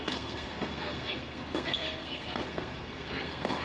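Tennis ball hit with a racket on a serve, then a rally: sharp pops of racket on ball and ball on court about a third of a second in, around two seconds, and again just before the end.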